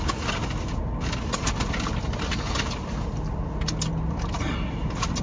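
Scattered small clicks and crackles, like a plastic food container being handled and pressed shut, over the steady low hum of a car's interior with the engine running.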